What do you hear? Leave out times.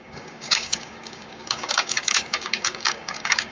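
Small hard-plastic dewdrop ink pads clicking and clacking as they are handled.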